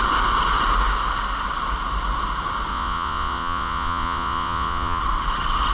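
Surf breaking and washing up the sand in a steady rush, with wind buffeting the microphone in low gusts.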